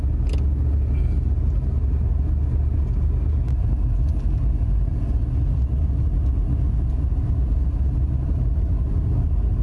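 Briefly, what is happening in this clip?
Car cabin noise while driving: a steady low rumble of engine and tyres on the road.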